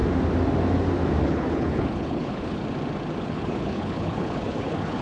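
Street traffic noise: a vehicle engine's low rumble fades out about one and a half seconds in, under a steady wash of traffic.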